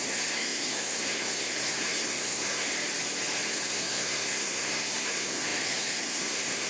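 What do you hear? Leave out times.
Hydraulic rock drill on a tunnel drill rig running steadily while drilling in pipe-roofing pipes. It is loud and unbroken, with no pauses.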